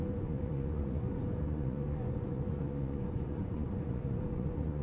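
Airbus A320 cabin noise on approach: a steady low rumble of engines and rushing air, with a constant droning tone running through it.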